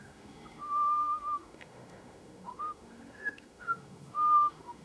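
A series of short whistled notes, six or so, each a fraction of a second long and mostly held on one pitch, with a longer note about a second in and a higher one past the middle.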